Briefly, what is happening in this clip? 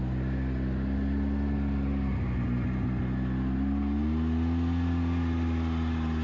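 Polaris RZR side-by-side's engine running steadily while driving a dirt trail.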